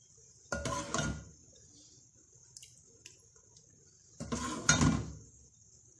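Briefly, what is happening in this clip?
Metal spoon clinking and scraping against a steel pot while chicken gravy is spooned over the rice.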